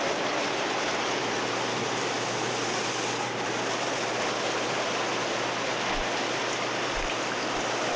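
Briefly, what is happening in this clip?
Nor'easter storm noise: a loud, steady rush of wind and moving floodwater, with wind buffeting the camcorder microphone.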